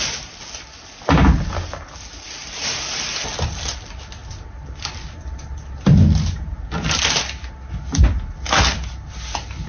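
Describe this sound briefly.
Lidded plastic food bowls and a large plastic drink bottle set down one by one on a wooden table: a series of separate dull thunks, about a dozen, with faint crinkling of plastic packaging between them.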